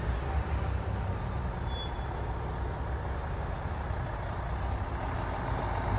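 A heavy vehicle engine running with a steady low rumble. The rumble grows louder near the end.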